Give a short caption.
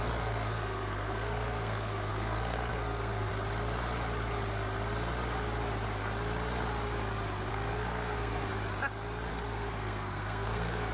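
Diesel tractor engines of a Swaraj 744 XT and a Kubota running under heavy load as the two tractors pull against each other in a tug-of-war.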